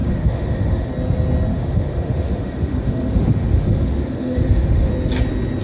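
Uneven low rumble of wind buffeting the microphone, over a steady electrical hum from an LNER Azuma train standing at the platform. There is a faint tick near the end.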